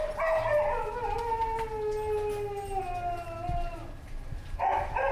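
Dog howling: a short bark, then one long howl that slowly falls in pitch for about three and a half seconds, then two short barks near the end.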